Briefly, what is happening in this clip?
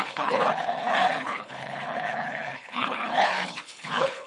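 Dogs, an American Staffordshire terrier puppy and an older Staffordshire bull terrier, growling during a tug-of-war over a toy.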